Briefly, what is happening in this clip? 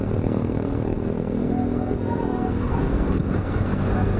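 Motor scooter engine running steadily at cruising speed, heard from the rider's seat along with the rush of the ride.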